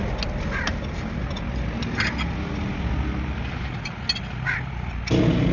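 A few short metallic clicks and clinks of hand tools working on the bolts of a tractor's clutch housing, over a steady low rumble that grows louder about five seconds in.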